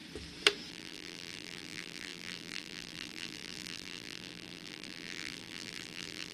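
Paintbrush stirring and dabbing acrylic paint in a palette well, thinning dark green with a few drops of water: faint, repeated scratchy brushing strokes. One sharp click about half a second in.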